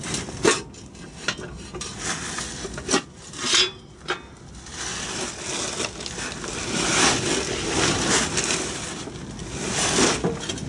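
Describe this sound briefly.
Irregular metallic clinks, taps and scrapes as a thin plate is handled and fitted against the back of an engine block.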